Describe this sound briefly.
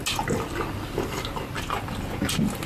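Close-miked eating sounds: irregular wet mouth smacks, lip clicks and chewing as two people eat fish and chicken off the bone by hand, fairly quiet.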